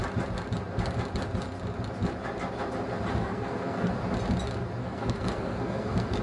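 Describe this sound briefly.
ČD class 854 diesel railcar running at speed: the diesel engine's steady drone under the rolling noise of wheels on rails, with frequent short clicks from the track.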